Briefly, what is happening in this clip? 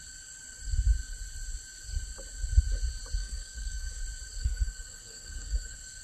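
Insect chorus chirring in several steady high tones, with low irregular rumbling underneath.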